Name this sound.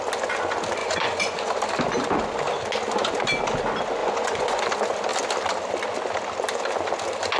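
cat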